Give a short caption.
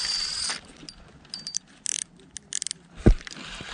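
Fishing rod and reel being handled while a fish is struck and reeled in.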